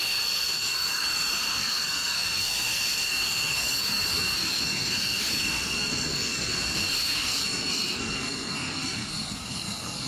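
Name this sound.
jet engine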